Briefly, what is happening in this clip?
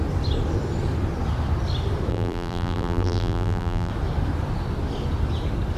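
Small birds chirping, many short high chirps repeating throughout, over a steady low rumble.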